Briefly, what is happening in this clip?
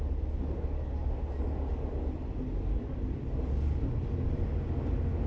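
KiHa 47 diesel railcar running, heard from on board.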